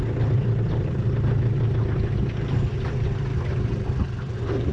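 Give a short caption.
Small boat's outboard motor running steadily under way at an even speed, with a rush of wind and water noise over it.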